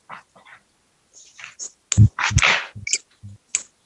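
Scattered short clicks and rustling noises, with a few soft low thumps in the second half.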